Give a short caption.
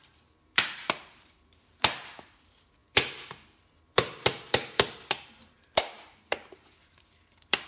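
Hammer striking a whole coconut held in the hand.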